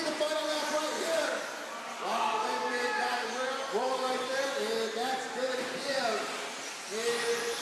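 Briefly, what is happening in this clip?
A man's voice: the race announcer calling the race, though the words are not made out. Beneath it, a steady high hiss of 1/10-scale electric RC short-course trucks running on the dirt track.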